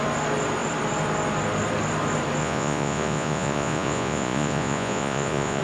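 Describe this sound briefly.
Insects in the grass making a steady, high-pitched trill with a fast, even pulse, over a low steady hum.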